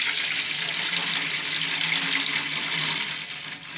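Water being poured off from a plastic bowl into a metal pan in a steady splashing stream, easing off near the end. It is the water being decanted off homemade cassava starch (polvilho) that has settled at the bottom of the bowl.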